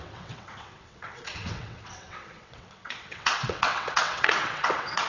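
Table tennis ball being hit back and forth in a rally: a quick run of sharp ticks as the ball strikes bats and table, starting about three and a half seconds in, with fainter ticks from other tables before that.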